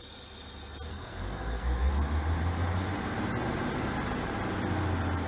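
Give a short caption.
Pair of Class 156 Sprinter diesel multiple units, their underfloor Cummins diesel engines giving a steady low rumble as the train moves slowly alongside the platform.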